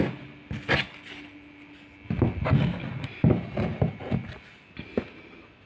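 Handling noise from a small cardboard smartwatch box being picked up and turned in the hand: a scattering of short, soft knocks and clicks, bunched together about two and a half and three and a half seconds in.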